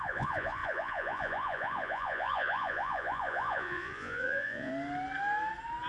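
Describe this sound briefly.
Fire truck siren heard from inside the cab: a slowly rising wail.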